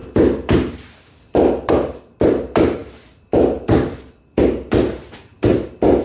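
A baked pizza being sliced with a pizza cutter: a quick series of sharp crunching knocks as the blade chops through the crust onto the base beneath, about eighteen strokes in runs of three or four with short pauses between runs.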